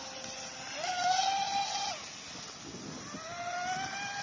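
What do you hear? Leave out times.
Radio-controlled speedboat motors whining as the boats race across the water, the pitch rising and falling with the throttle.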